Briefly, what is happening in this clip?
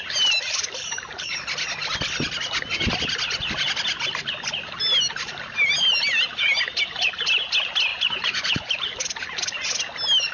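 Bird-trapping lure recording (audio pikat) made to draw in grey-cheeked bulbuls (cucak jenggot): many small birds chattering, with dense fast chirps and trills that go on without a break, over running water.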